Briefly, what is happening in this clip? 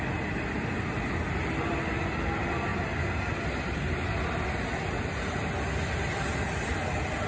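H5 series Shinkansen pulling out of the station and gathering speed past the platform, its running noise slowly growing louder.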